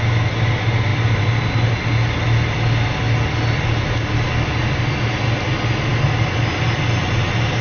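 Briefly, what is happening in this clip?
Steady cabin noise of the Cessna Citation Mustang's Pratt & Whitney Canada PW615F turbofan engines heard from the cockpit, with a strong low drone.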